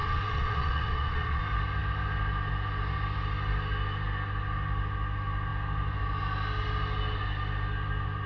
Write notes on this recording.
Dual contact microphone recording of pedestrian bridge metal railing. Steady droning hum and resonating noises of cars passing below the bridge.